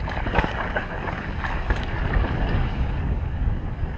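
Wind rushing over a helmet-mounted camera's microphone while a Sunn Charger S1 mountain bike's tyres roll fast over a dirt trail, with scattered knocks and rattles from the bike over bumps.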